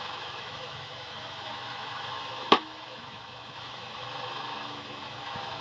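A single sharp plastic click from a countertop utensil sterilizer-organizer about two and a half seconds in, over faint steady room noise.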